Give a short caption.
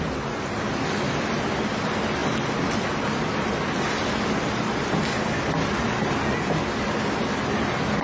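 Chicken and mixed vegetables sizzling steadily in a frying pan.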